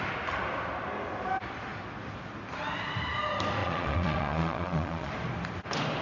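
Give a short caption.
Ice hockey play in a rink: sharp knocks of the puck and sticks against the boards and ice, about three of them, over the rink's steady din.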